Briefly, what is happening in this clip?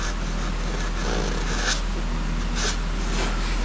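Felt-tip marker writing on paper.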